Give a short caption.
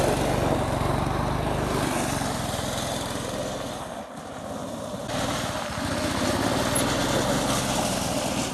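Go-kart's small engine running hard while its single driven rear tire, worn to a slick, spins on loose gravel and throws stones. The engine noise rises and falls in several stretches, with brief dips in between.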